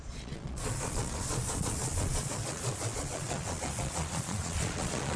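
Train running: a steady rumbling noise that sets in about half a second in.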